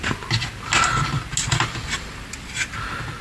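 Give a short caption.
Small screwdriver driving tiny screws into a plastic model-kit panel: scattered light clicks and ticks of the metal tip on screw heads and plastic.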